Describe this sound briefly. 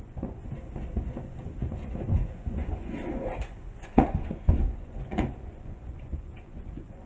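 Handling noise from a wooden-clothespin wreath on a wire frame being adjusted on a tabletop: scattered light clicks and rattles.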